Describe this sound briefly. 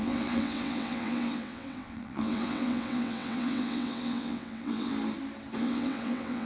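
Norfolk and Western J-class steam locomotive 611 running with a steady rumble and hiss.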